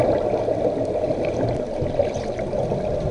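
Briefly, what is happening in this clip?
Muffled underwater sound picked up through a camera housing during a scuba dive.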